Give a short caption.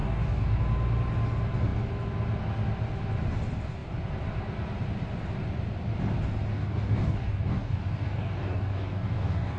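Volvo B9TL double-decker bus driving, heard from inside the lower deck: its six-cylinder diesel engine and Voith automatic gearbox running under load.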